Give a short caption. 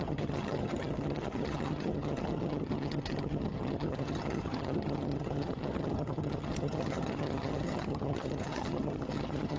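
Wind buffeting the microphone of a camera on a moving bicycle, a steady rushing rumble with frequent small clicks and rattles from the bike going over the road surface.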